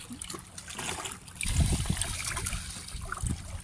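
Small waves lapping and trickling among shoreline rocks, a steady fine crackle of moving water, with low rumbles of wind on the microphone about two seconds in and again near the end.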